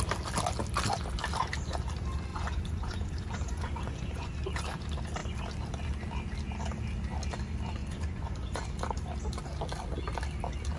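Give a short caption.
A pit bull chewing and tearing at a whole raw chicken.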